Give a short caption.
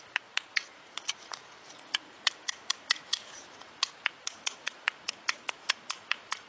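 Sandstone hammerstone knapping the edge of a piece of slate.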